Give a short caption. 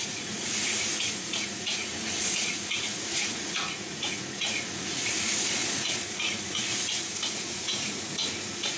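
Diced ham, shrimp and mixed vegetables sizzling in a hot wok while a metal spatula stir-fries them, its edge clicking and scraping against the wok over and over.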